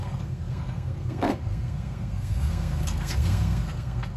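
Chevrolet Silverado pickup's V8 running with a deep, loud exhaust rumble. A short, sharp sound cuts in about one and a half seconds in.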